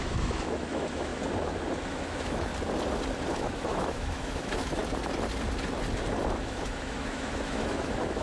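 Mercedes-Maybach G 650 Landaulet's twin-turbo V12 running steadily as it drives along a dirt road, with tyre rumble and heavy wind buffeting on the microphone.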